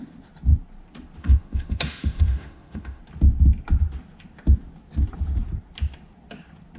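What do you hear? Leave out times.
Plastic air-conditioning control unit being pressed at its spring clips and worked out of a Porsche 997's centre console by hand: an irregular run of clicks, knocks and dull thumps, with plastic scraping.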